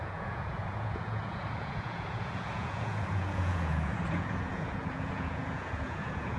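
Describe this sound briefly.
Sterling garbage truck's diesel engine running, a steady low drone.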